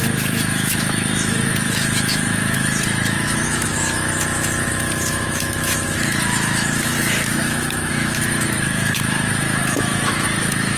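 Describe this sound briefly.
A handful of short, sharp knocks and snaps of a knife cutting the stems off raw Nendran bananas, over a steady background hum.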